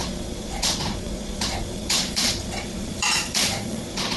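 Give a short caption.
A metal knife clinking and knocking against a ceramic serving platter as grilled eggplant rolls are set down on it: scattered single knocks.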